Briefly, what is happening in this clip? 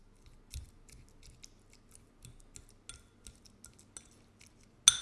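Metal fork mashing cooked pumpkin in a ceramic bowl: a run of quick clinks and taps of the tines against the bowl.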